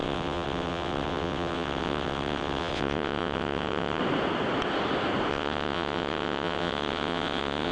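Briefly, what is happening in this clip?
Steady rushing noise of surf breaking on the beach.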